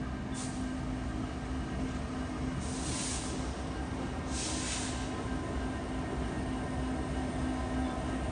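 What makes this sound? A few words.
locomotive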